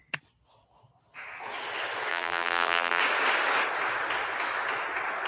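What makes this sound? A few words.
applause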